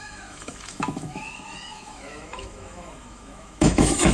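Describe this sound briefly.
Countertop blender running steadily at full speed, puréeing apple and carrot.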